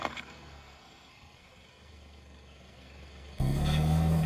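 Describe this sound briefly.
A car running over objects on asphalt.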